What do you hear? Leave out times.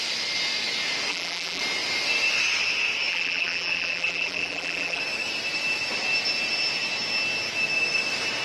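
Steady roar of machinery running in a large factory hall.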